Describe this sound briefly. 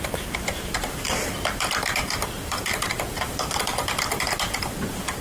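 Typing on a computer keyboard.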